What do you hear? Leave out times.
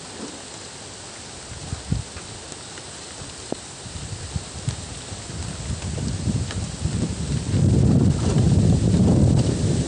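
Wind buffeting a phone's microphone outdoors.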